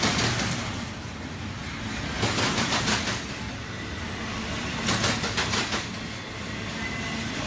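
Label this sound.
freight train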